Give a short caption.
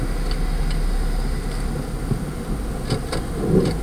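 Cabin noise of a Chrysler Town & Country minivan pulling over at low speed: a steady low engine and road rumble, with a few faint, irregular clicks.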